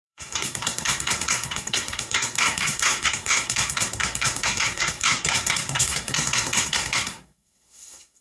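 Speed bag punched in a continuous fist-rolling rhythm, rattling off its wooden rebound platform several times a second. It starts just under half a second in and stops suddenly about half a second before the end.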